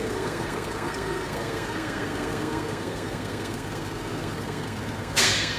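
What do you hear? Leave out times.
Brierley ZB-50 drill grinder's electric motor running steadily with a steady hum and whine.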